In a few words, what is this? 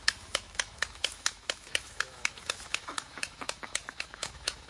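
clicks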